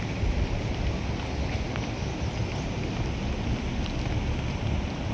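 Steady outdoor background noise: a low rumble under an even hiss, with a few faint ticks.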